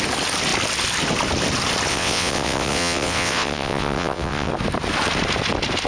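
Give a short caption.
Wind buffeting the microphone over the rush and splash of water along the hull of a small sailboat under way.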